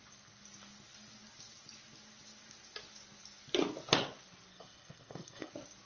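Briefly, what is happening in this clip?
Chopped onions frying quietly in oil in a kadhai, with a faint sizzle.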